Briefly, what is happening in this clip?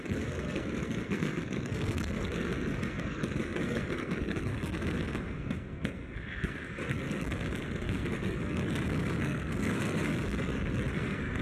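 Aerial fireworks display: a dense, unbroken barrage of shell bursts and crackling, with a few faint whistles rising through it.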